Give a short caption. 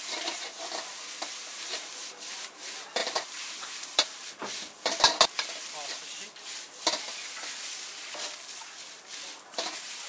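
Fried rice sizzling in a hot wok while a steel ladle scrapes and clanks against the pan again and again as the rice is stirred and tossed.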